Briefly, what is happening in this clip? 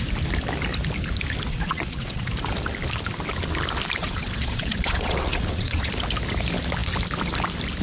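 Muddy shallow water splashing and sloshing as hands work through it.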